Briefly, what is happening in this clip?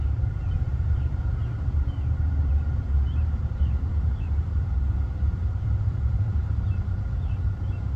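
A vehicle engine idling: a steady low rumble.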